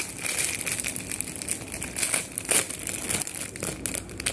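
Clear plastic bag of coloured foam clay crinkling as it is handled, a run of irregular crackles.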